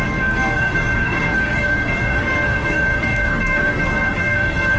Charlotte NC - Wet Morning Light Rail Crossing, Charlotte NC
A wet morning, crossing bells and Lynx Light Rail train.